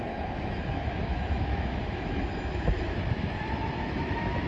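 Rolls-Royce Trent 700 turbofans of an Airbus A330-300 running at high power as the airliner accelerates along the runway: a steady, deep rumble with a faint high whine.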